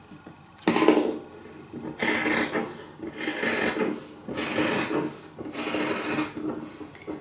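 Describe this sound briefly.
Dressmaking shears cutting through jersey knit fabric: a near-quiet start.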